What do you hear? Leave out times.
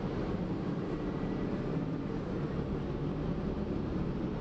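2011 Gillig Advantage transit bus running, heard from inside the passenger cabin: a steady drivetrain drone mixed with road noise.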